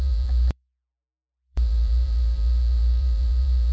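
Loud, steady electrical mains hum on the recording. It cuts out to complete silence for about a second near the start, then comes back unchanged.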